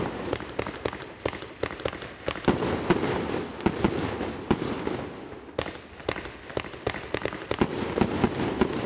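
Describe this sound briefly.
A 49-shot cake firework with 30 mm tubes firing a rapid, continuous run of shots as stars launch and burst overhead.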